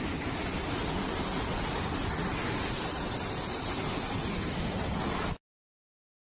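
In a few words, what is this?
waterfall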